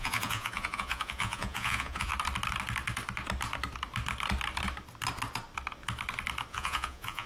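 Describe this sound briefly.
Continuous fast typing on a stock, factory-lubed Akko 3098B mechanical keyboard with Akko CS Jelly White switches and ASA-profile PBT keycaps.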